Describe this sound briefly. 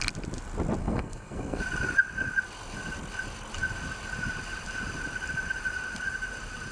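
Road traffic and wind rushing past while riding a bicycle along a busy road.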